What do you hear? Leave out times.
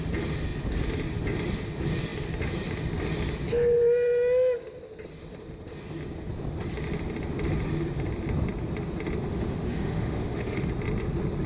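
Narrow-gauge steam train running with steady rolling and running noise.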